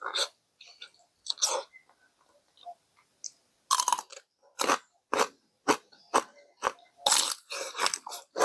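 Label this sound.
chewing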